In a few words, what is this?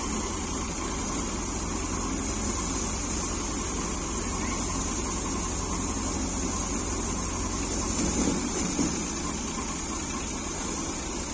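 thresher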